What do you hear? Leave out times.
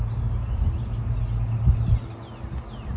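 Outdoor ambience.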